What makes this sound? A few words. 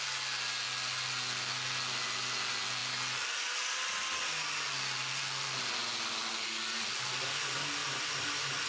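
angle grinder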